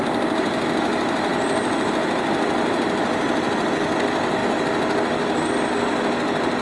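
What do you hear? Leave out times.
Film projector running, the film advancing through the mechanism with a rapid, even clatter.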